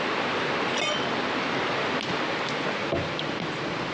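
Bottle and measuring cup clinking against a steel tumbler and the table as drinks are measured and poured: one sharp ringing clink a little after two seconds, then a knock and another clink near the end, over a steady background rush.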